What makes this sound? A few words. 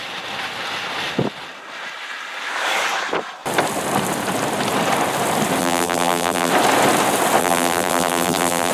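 rain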